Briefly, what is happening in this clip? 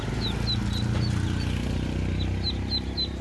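A crowd of ducklings in plastic crates peeping, short high peeps overlapping.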